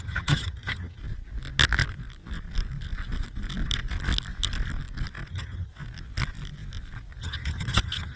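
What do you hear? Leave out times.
Muffled underwater noise picked up by a camera in its waterproof housing on a mackerel handline: a low rumble with many irregular knocks, clicks and scrapes as the line and hooked mackerel jerk against it.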